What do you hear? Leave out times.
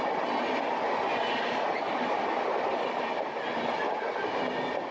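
Passenger coaches of an express train rolling past close by at speed on a curve: a steady, loud rumble of wheels on rail with clickety-clack over the rail joints.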